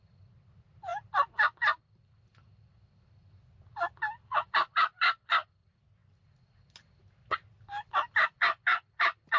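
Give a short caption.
Hen turkey yelps made on a mouth diaphragm call: four series of short, evenly spaced yelps, the last two longer runs of about nine notes. It is calling to hens to draw them in.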